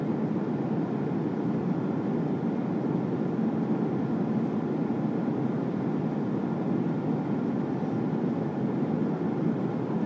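Steady cabin drone of a jet airliner in flight, engine and airflow noise heard from a passenger seat, low and even throughout.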